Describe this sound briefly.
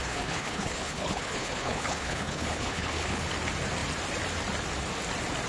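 Shallow river flowing steadily over rocks and stones: a constant, even wash of moving water.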